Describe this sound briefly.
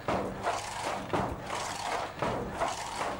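Wooden fly-shuttle handloom being worked by hand.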